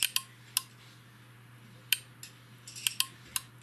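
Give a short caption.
Relays of a Teplocom ST-400 voltage stabilizer clicking irregularly, in single clicks and quick clusters of two or three, as they switch transformer taps while the input voltage is swept up and down with a variable autotransformer. A steady low hum runs underneath.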